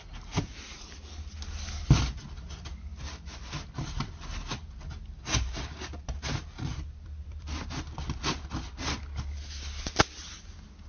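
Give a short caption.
Irregular rubbing, scraping and clicking handling sounds, with a couple of sharper knocks.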